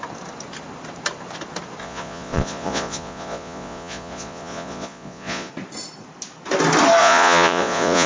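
Small clicks and taps of a hand tool working at the rivet holes of a thin aluminum dashboard panel, with one sharp snap about two seconds in. About six and a half seconds in, the loudest part: the thin sheet-aluminum panel rattles, rubs and rings briefly for about two seconds as it is moved and set in place.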